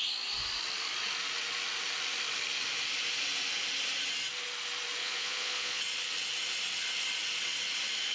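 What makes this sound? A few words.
angle grinder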